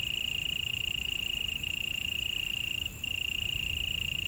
Insects sounds, In the bamboo forest edge
Zoom H2n MS+XY